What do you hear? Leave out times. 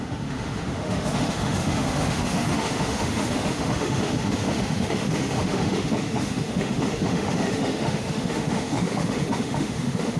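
A diesel-hauled passenger train passes at speed without stopping: the locomotive and coach wheels roll by with rapid clickety-clack over the rail joints.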